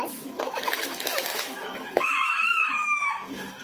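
A loud bird call: one call about a second long that starts abruptly just past the middle and dips slightly in pitch at its end.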